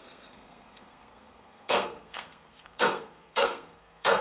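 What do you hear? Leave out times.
Hand hammer driving a cape chisel along a mild steel bar held in a vise.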